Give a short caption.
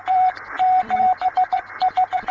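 Morse code (CW) received on an HF amateur transceiver tuned in the 15-metre band: a single steady beep keyed on and off in quick dots and dashes, over band hiss and static from the receiver's speaker.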